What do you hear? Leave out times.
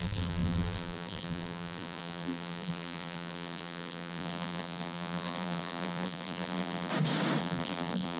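Metal tree-climbing hardware, carabiners and a rope-climbing device, clinking and jingling in short irregular bursts as the climber swings and lowers himself on the rope.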